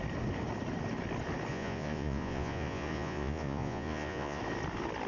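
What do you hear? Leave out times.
Mi-17 military transport helicopter flying low and passing overhead: the steady, rhythmic chop of its rotor blades over the turbine noise, with a thin high whine.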